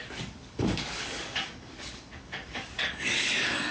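Breathy, muffled laughter and panting from a woman laughing behind her hands, with a longer breathy stretch near the end.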